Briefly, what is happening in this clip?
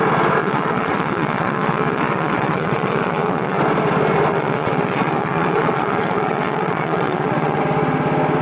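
Motor of a sugarcane juice press running steadily while cane stalks are crushed through its rollers.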